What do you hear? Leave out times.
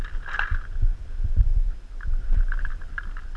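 Low rumble of a head-mounted action camera moving with the player, with a few scattered sharp pops from paintball markers firing.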